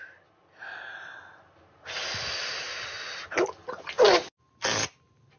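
A man drinking noisily: airy sucking and slurping, the longest and loudest lasting about a second and a half, then a couple of short voiced gasps and two sharp, loud breathy bursts near the end.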